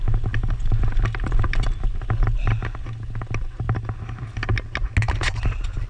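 Mountain bike rattling and clicking as it rolls over a dirt trail, over a steady low rumble of wind on the camera microphone. A louder knock comes about four and a half seconds in.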